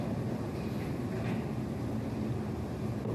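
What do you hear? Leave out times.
Steady low rumble of restaurant room noise.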